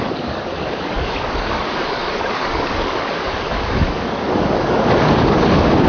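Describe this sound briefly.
Small sea waves washing over a rocky reef shoreline, with wind buffeting the microphone.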